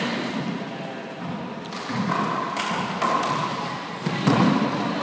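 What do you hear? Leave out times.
A handball hitting the walls and hardwood floor of an enclosed court, with thuds echoing in the room, amid talking. A few short, high sneaker squeaks on the wooden floor.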